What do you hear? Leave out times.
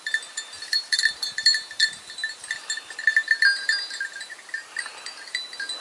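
Small metal bells jingling irregularly throughout, their ringing notes hanging on between strikes.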